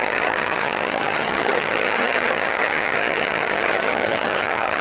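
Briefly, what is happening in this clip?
Spectators applauding steadily after a point is won in a table tennis match.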